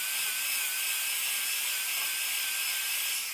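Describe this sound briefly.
Angle grinder fitted with a sanding drum sanding the rim of a wooden vase: a steady high motor whine with a rasping noise.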